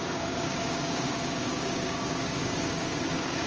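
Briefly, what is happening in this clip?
A river tour boat's engine running steadily under way, with the rush of water and air across the boat.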